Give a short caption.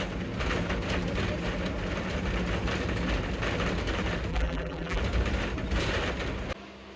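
City bus engine running, heard from inside the passenger cabin.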